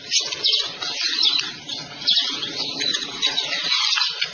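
Wet mud and water squelching and crackling as a metal hook probes a burrow in tidal mud and a hand digs in after it. The sound is a dense run of irregular clicks and crackles over a lower wet churning, which breaks off briefly about four seconds in.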